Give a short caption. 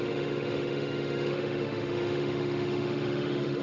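Two Mahindra tractor diesel engines, a 585-DI and a 575, working hard against each other in a tug-of-war. The revs drop, climb and shift several times as the engines labour under the pull.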